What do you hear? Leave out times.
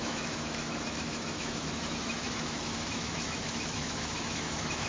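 Gleaner combine running under load while harvesting soybeans: a steady mechanical drone with a low hum and a thin high whine.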